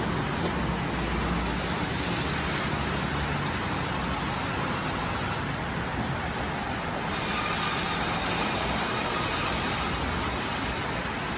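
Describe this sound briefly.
Road traffic on a city street.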